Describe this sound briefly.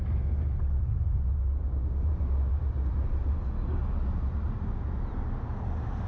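Car driving through city traffic: a steady low road and engine rumble with wind noise on the microphone.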